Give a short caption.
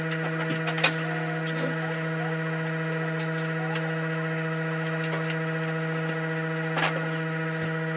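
Steady electrical hum with a buzzy edge, unchanging throughout, with a few faint clicks and taps.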